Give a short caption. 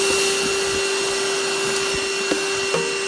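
Holife handheld cordless vacuum cleaner (90 W motor) running with a steady motor tone over the rush of air as it sucks up wood chips, ash and small sticks.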